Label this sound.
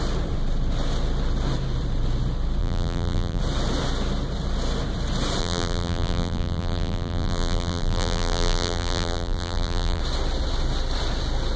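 rain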